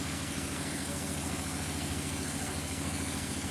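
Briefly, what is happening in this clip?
Band sawmill running.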